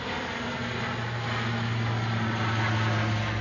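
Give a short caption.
C-130 Hercules four-engine turboprop transport plane flying low overhead, its propeller and engine noise swelling as it passes.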